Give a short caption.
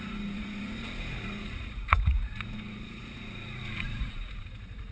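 Can-Am ATV engine running at low speed on a rough trail, revving up and down several times.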